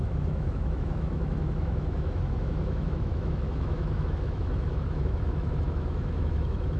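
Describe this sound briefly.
Bass boat's outboard motor running steadily under way, a loud even drone with a rush of wind and water noise over it.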